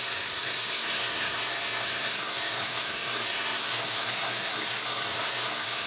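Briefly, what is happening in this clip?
CNC plasma table's torch cutting steel plate: a steady hiss of the plasma arc and air over a constant machine hum.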